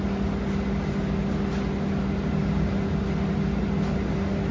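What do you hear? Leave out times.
Cabin sound of a Nova Bus LFS city bus idling: a steady drone with a constant hum that does not change in pitch, plus a few light clicks.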